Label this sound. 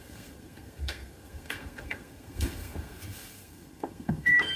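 washing machine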